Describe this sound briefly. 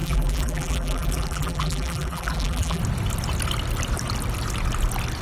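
A running stream flowing steadily.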